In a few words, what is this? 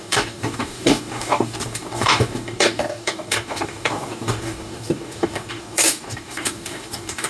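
air compressor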